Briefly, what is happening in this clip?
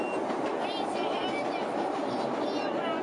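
Vintage R1/R9-era subway train running through a tunnel, heard from inside the lead car: a loud steady running noise. Scattered short high squeaks come from the hand grab being held.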